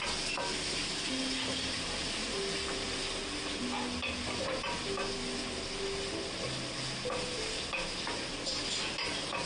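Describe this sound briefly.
Chopped onions, curry leaves and dried red chillies frying in oil in a metal kadai with a steady sizzle, as the onions brown.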